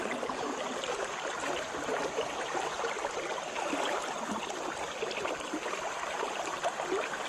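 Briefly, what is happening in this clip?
River current rushing and gurgling steadily past the bank, a constant crackling wash of water.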